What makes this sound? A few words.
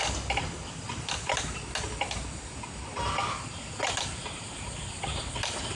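clicks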